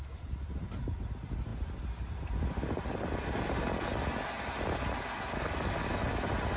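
Heater blower fan of a 1993 Suzuki Carry mini truck's cab being switched up: an air rush swells in about two seconds in and runs loud until near the end, over the steady idle of the engine. A couple of clicks from the dash control sliders come near the start.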